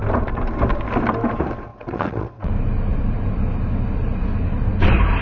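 Road and engine noise of a moving car, picked up inside the cabin by a dashcam. The noise drops away for about half a second around two seconds in, then resumes steady, and grows louder near the end.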